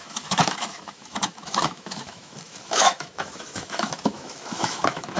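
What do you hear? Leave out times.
Cardboard packaging being handled: folded cardboard inserts and a small paperboard box scraped, rustled and tapped as they are pulled out of a cardboard carton.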